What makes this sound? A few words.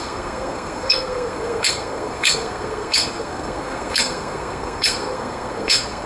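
woodpecker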